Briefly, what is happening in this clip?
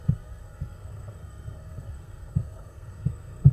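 Soft low thumps from handling the computer while text is selected and recoloured, picked up by the microphone.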